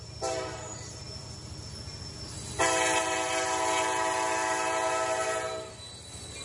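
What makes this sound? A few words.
locomotive horn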